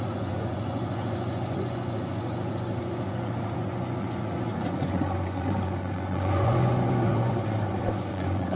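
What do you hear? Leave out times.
JCB 3DX backhoe loader's diesel engine running steadily while the backhoe digs.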